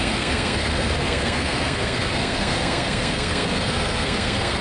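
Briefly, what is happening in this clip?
Road traffic hissing steadily on a rain-wet road. Several short horn honks cut through it.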